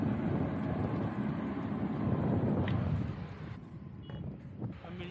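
Wind and road noise on a bike-mounted action camera as a road bike rides along a highway: a dense low rumble that drops off suddenly about three seconds in.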